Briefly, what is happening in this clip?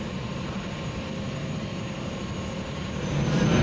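A passenger ferry's engines droning steadily under way, with a rushing noise.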